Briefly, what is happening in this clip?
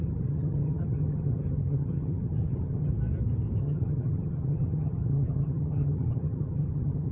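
Steady, loud low rumble of airflow and Rolls-Royce Trent 7000 engines heard inside the cabin of an Airbus A330-900neo on approach, with the flaps extended.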